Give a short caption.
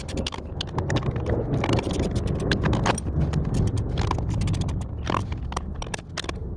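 Hand tools at work on a Jeep Grand Cherokee WJ rear door's hinge bolts as they are tightened: a run of irregular small metallic clicks and scrapes.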